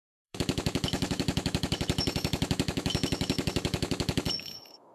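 Fully automatic gunfire: one long, even burst of roughly ten shots a second lasting about four seconds, which stops abruptly with a short fading echo.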